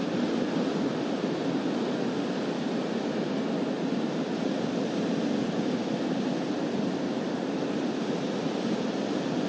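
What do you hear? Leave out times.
Ocean surf breaking on a sandy shore in a steady, unbroken wash of noise, with wind blowing over it.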